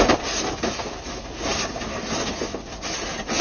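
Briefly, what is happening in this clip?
Rustling and crinkling of a large plastic sack and a fabric blanket being handled, lifted and shaken out, with irregular soft knocks and a few sharper ones.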